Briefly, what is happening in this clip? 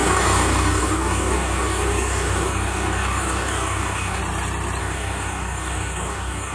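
Farm tractor's diesel engine running steadily while it drives a rotary tiller through the soil.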